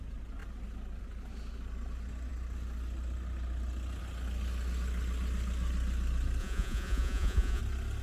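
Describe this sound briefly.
A road vehicle passing.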